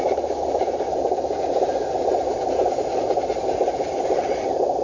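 Homemade RC Hino 500 dump truck's electric drive motor and gearbox running steadily as the loaded truck crawls through grass.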